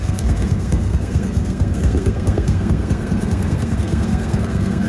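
A blue clay bar rubbed back and forth by hand over lubricated car paint, a gritty scraping with many small irregular clicks as it picks bonded contamination off the paint.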